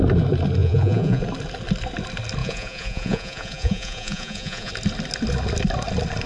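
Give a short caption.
Muffled underwater sound of water sloshing and bubbling.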